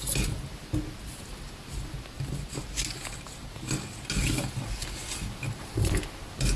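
Soft, scattered knocks and plops as chunks of bell pepper are dropped by hand into a pot of coconut-milk curry, the loudest a pair about six seconds in.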